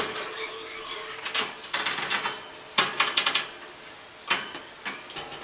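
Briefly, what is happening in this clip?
Small metal bells and toy chains in a parrot's wire cage jangling and clicking as a conure climbs among them.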